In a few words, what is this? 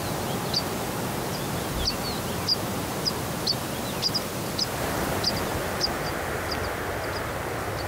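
bird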